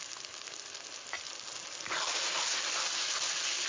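Spice-paste masala sizzling in hot oil in a metal kadai, with the freshly added chilli and cumin powders being fried in. About two seconds in, the sizzle turns suddenly much louder as a metal spatula starts stirring the powders through.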